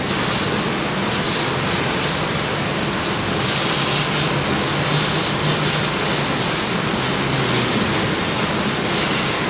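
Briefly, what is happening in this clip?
Steady hiss-like running noise on a model railroad layout.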